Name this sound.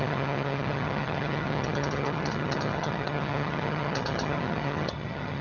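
engine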